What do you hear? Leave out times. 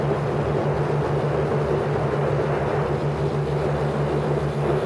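Lazair ultralight aircraft's twin engines and propellers in cruise, a steady drone.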